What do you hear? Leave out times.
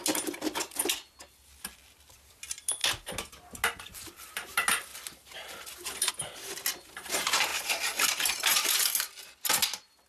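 Quick runs of clicking and clattering from metal parts and hand tools as the Riga 12's front fork, handlebar clamp and headlamp are handled and fitted. The clicks come in bursts with a few short pauses between them.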